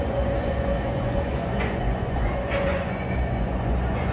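CTA 'L' rapid-transit train pulling slowly into an elevated station, running with a steady rumble and a thin steady whine. Two short sharp clicks come about two and three seconds in.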